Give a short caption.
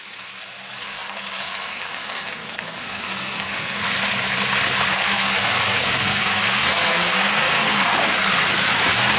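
Chevy Silverado pickup's engine revving up and down repeatedly as the truck churns through a mud hole, its tyres spinning in mud and water.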